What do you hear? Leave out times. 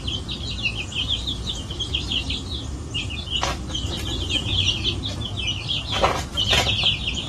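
A brood of chicks a couple of weeks old peeping almost continuously in quick high chirps, with scattered sharp taps and knocks among them and a low steady hum underneath.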